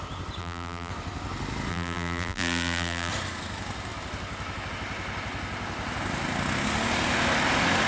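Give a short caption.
A vehicle engine idling steadily.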